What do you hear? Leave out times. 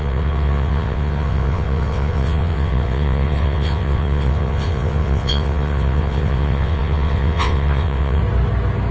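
Steady low drone of the kitchen exhaust hood over a takoyaki griddle.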